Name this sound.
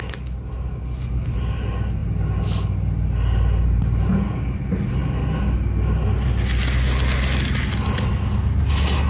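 truck engine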